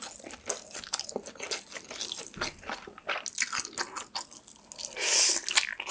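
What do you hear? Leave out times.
Close-miked chewing of braised kimchi, Spam and rice: wet mouth sounds with repeated crunches and soft clicks, coming in clusters bite after bite.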